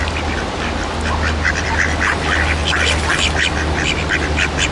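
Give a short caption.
A flock of ducks quacking and chattering in quick, overlapping calls, with a low rumble underneath.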